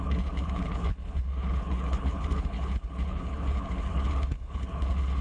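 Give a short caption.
Steady rush of wind buffeting a bike-mounted camera's microphone while a road bicycle rides at speed, with a constant hum of the ride along the road.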